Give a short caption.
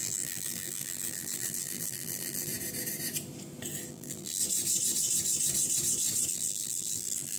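440C steel blade of a Ganzo Firebird F759M folding knife being rubbed back and forth on a wet Binsui 1000-grit Japanese natural whetstone.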